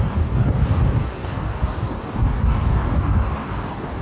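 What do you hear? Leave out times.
Wind buffeting the microphone in gusts, a low rumble that surges and eases.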